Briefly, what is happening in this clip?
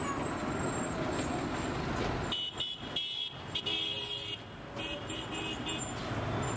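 Busy road traffic with cars, trucks and motorbikes running, and short vehicle horn toots sounding several times.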